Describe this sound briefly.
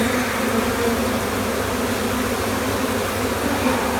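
A mass of honeybees from a swarm buzzing steadily around an opened hive box: a continuous low drone.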